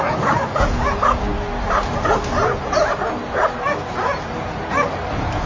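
A dog whining and yipping in short, high cries, about two or three a second.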